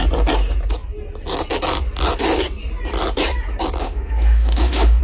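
Hand nail file rasping across a plastic full-cover press-on nail tip to reshape its edge. Irregular strokes, about one or two a second, with short pauses between them.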